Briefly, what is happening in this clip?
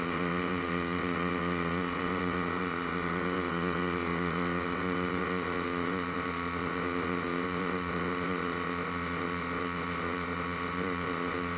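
MIG welding arc on a DIY CNC welding machine laying a continuous bead: a steady, unbroken electrical buzz and hum with many held tones.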